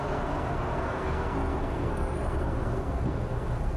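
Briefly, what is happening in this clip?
Steady low rumble of road traffic and idling vehicle engines.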